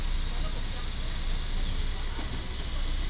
Xinxing Rd., Tongluo Township - Small bus station
Small bus station, Traffic sound, The old man is singing, Dog sounds
Tongluo Township, Miaoli County, Taiwan, 16 February 2017, 10:46